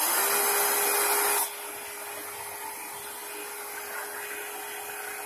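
Handheld electric hair dryer switched on and running: a loud rush of air over a steady motor whine. Just under one and a half seconds in it drops abruptly to a much quieter, steady whir at the same pitch.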